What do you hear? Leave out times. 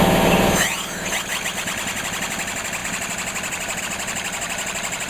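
Homemade single-acting engine with a copper-tubing cylinder, chuffing in a fast, even rhythm as it runs.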